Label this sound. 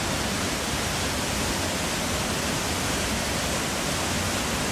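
waterfall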